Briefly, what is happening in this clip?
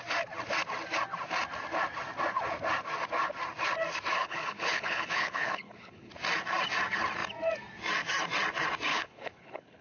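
Hand saw cutting wood with rapid back-and-forth strokes, stopping briefly several times.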